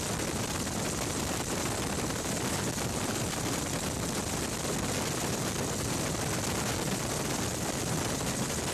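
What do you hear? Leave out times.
Gas turbine engine of a Rover Jet 1 recreation running steadily while the car is driven, heard from on board: a loud, even rushing hiss with a strong high whine.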